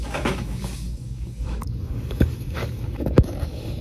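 Rustling and handling noise as small items in a box or bag are moved about, with a few light clicks and one sharp, loud click about three and a half seconds in.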